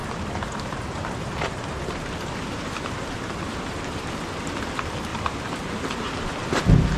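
Steady rain falling, with scattered drops ticking on a surface, and a single dull thump near the end.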